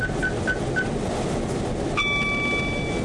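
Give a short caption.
Class 171 Turbostar diesel multiple unit running along the line, heard from the driver's cab: a steady, loud rumble of engine and wheels on rail.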